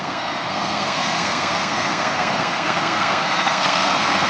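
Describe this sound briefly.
Claas Lexion 770 combine harvester running under load while harvesting grain maize: a steady roar of engine and threshing gear.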